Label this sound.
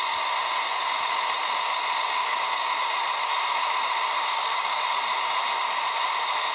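hiss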